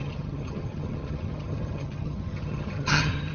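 Low steady room noise, then near the end a short rustle and a brief, loud low thump as a studio microphone on its boom arm is grabbed and moved.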